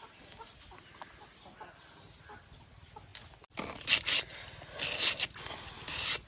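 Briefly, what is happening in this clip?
Hens clucking faintly.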